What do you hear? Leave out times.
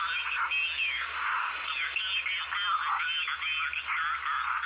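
Shortwave radio receiver audio: garbled, unintelligible voice-like chatter squeezed into a narrow high band, over a steady low hum.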